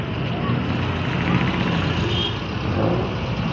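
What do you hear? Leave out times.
Busy market street: motorcycle and minibus engines running under people talking.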